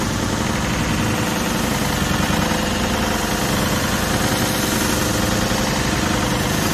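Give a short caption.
Steady drone of motor traffic engines running.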